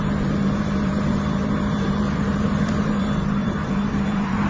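Mobile crane's diesel engine running steadily under load while it hoists an overturned truck tractor, a constant even hum.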